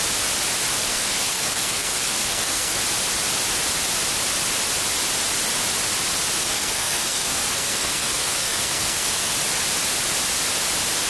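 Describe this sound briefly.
Loud, steady static hiss, brightest in the treble, with no speech or other sound in it: the noise of a corrupted recording.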